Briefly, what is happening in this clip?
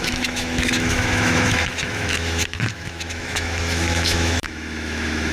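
Cessna 172's piston engine and propeller droning steadily in cruise, heard inside the cabin.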